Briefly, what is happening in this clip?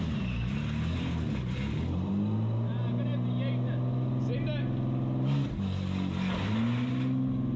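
Nissan R33 Skyline's engine revving up and down over and over.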